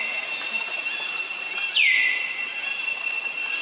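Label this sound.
wildlife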